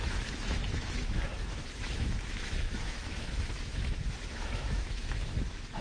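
Wind buffeting the microphone over the rumble and crackle of a Canyon Lux Trail full-suspension mountain bike's tyres rolling over dry leaf litter on a forest track. A brief falling squeak comes near the end.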